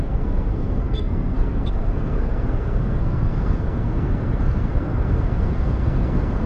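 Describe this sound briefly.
Yamaha NMAX scooter cruising at about 60–70 km/h on a wet road: wind rushing over the rider's microphone, over the steady drone of its single-cylinder engine and tyre noise.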